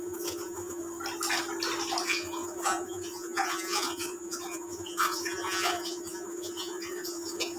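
Hands kneading and pressing soft wheat-flour dough in a metal parat, giving irregular soft squelches and knocks, over a steady low hum.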